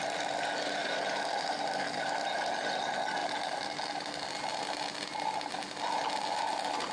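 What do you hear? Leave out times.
Homemade tin-can pop-pop boat running, its candle-heated boiler and copper tubes making a fast, steady putt-putt ticking.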